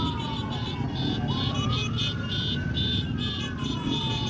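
Emergency-vehicle siren on a slow wail, its pitch falling, rising and falling again about every three seconds, over a dense background din.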